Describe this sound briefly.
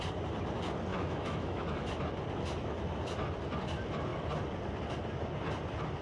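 Archive recording of a Gresley three-cylinder steam locomotive hauling an express at speed.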